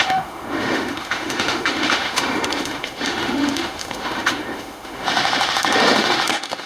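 Airsoft gunfire: scattered single shots, then a rapid automatic burst lasting about a second near the end, followed at once by one loud, sharp shot close by.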